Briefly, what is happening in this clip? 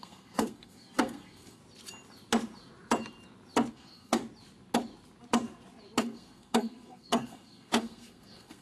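Hand adze chopping into the wood of a dugout canoe hull, hollowing it out.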